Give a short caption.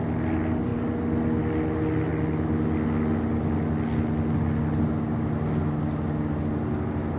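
Steady drone of ship engines.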